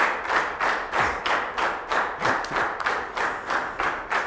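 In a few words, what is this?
applause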